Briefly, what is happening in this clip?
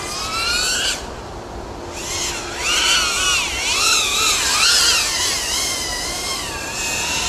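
FPV quadcopter's brushless motors whining, the pitch rising and falling with the throttle.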